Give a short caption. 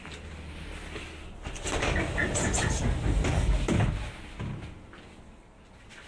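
A door being handled.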